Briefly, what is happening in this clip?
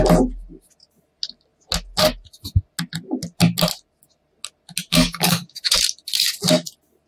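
Small neodymium magnet balls clicking and rattling against each other as a block of them is squeezed and shaped by hand and pressed between cards, in irregular bursts of clicks with short scraping sounds.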